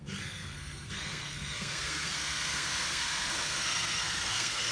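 A steady hiss starts suddenly about a third of a second in and grows louder about a second in, holding steady after that, with a faint high whistle in it.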